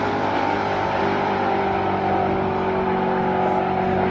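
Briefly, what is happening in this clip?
A car engine running steadily at a nearly constant pitch.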